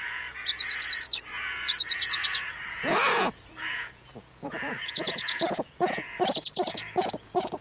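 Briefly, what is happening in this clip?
Angry corvids cawing harshly over and over.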